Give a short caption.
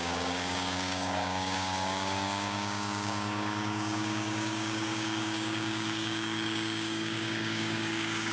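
Skycycle ultralight trike's engine and pusher propeller run up to full power for takeoff.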